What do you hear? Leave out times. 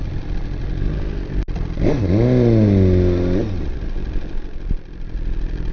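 2018 BMW S1000RR's inline-four engine running at low speed in city traffic.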